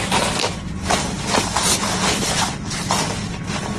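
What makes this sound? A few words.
plastic bag rustling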